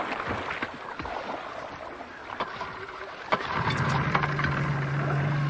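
Splashing and knocking around a small inflatable boat. About two-thirds of the way through, its small outboard motor starts and runs steadily.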